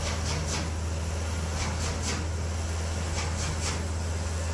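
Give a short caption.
Fairbanks Morse 32E six-cylinder two-stroke diesel, a big slow-speed stationary engine, running steadily as a deep, even drone.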